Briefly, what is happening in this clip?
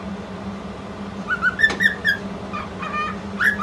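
Female cockatiel singing: three short phrases of whistled, chirping notes, over a steady low hum.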